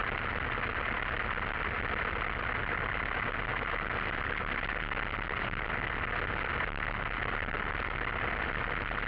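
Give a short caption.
Single-engine light aircraft's engine and propeller turning over at low idle power, heard from inside the cabin. A steady, even drone that holds unchanged throughout.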